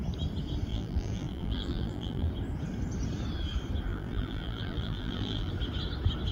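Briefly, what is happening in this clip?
Wild birds calling in winter woods.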